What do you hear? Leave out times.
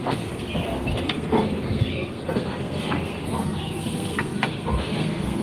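Chickens clucking, with a few sharp knocks.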